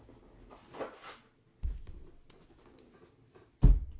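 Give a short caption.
A few dull knocks on a tabletop.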